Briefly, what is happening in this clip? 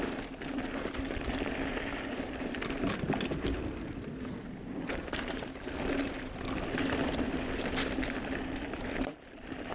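Mountain bike coasting fast down dirt singletrack, its Hope Pro 4 rear hub's freewheel giving a steady buzz over the rattle of tyres, chain and frame.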